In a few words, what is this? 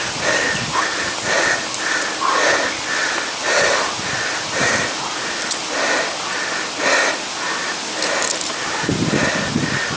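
breathing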